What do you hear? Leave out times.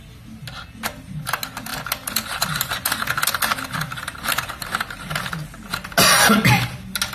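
Socket ratchet clicking and steel tools clinking against metal, in irregular runs of short clicks.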